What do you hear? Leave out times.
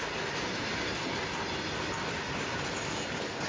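A long freight train of loaded, tarpaulin-covered goods wagons rolling past close by, its wheels clattering steadily over the rail joints.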